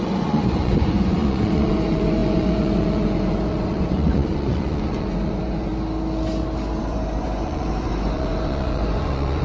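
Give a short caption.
The Isuzu diesel engine of a John Deere 135C excavator idling steadily.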